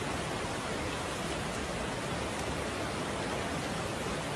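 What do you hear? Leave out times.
Floodwater rushing down a street in a steady, unbroken rush of water noise.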